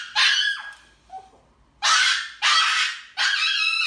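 Small dog screaming in five shrill, honking yelps in a row while being held for an injection: the cries of a frightened dog at a needle.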